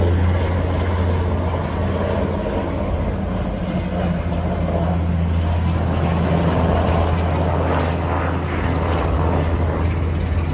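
Aircraft engine noise: a steady low drone with no break.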